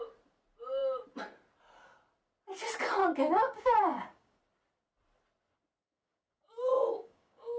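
A woman's short, high-pitched effort grunts about once a second as she strains and jumps to reach up, then a longer, louder straining cry that slides up and down in pitch. After a pause, two more grunts come near the end.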